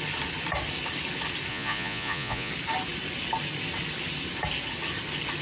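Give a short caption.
Steady sizzle of chicken back frying in oil in a pan, with a chef's knife knocking irregularly on a wooden cutting board as green scallion is sliced.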